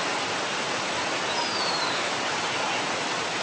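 Steady rushing hiss of water moving through an artificial park pond. About one and a half seconds in, a short, faint high chirp glides downward.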